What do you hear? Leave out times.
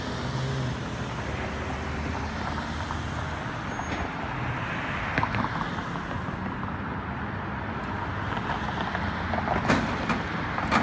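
Front-loader garbage truck's diesel engine revving and idling.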